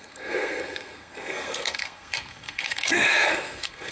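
A man breathing hard, with a loud breathy exhale about three seconds in, while a few sharp metallic clicks come from a fish lip-grip tool being handled and unclipped from a hanging scale.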